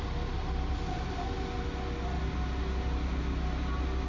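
Class 172 Turbostar diesel multiple unit, two units coupled, drawing slowly into the platform. A steady low diesel rumble runs throughout, with a faint steady whine over it.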